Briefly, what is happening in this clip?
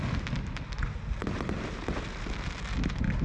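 Fireworks display: shells bursting in many sharp bangs and crackles, irregular and overlapping.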